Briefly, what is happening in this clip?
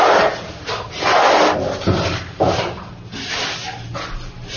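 Repeated rubbing and scraping strokes of a gloved hand and sponge pad working over tile adhesive and floor tile.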